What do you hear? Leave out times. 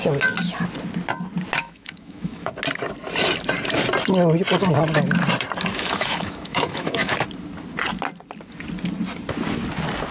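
A metal ladle and dishes clinking and knocking as stewed meat is scooped from a metal pot into bowls.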